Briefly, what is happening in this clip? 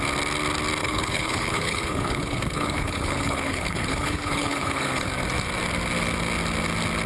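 Ducati 1199 Panigale's Superquadro V-twin engine at racing speed, its note climbing with the revs through the gears and falling away several times.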